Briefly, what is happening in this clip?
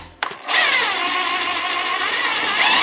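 Cordless drill running in two bursts, unscrewing the cover-plate bolts of a snowmobile primary clutch.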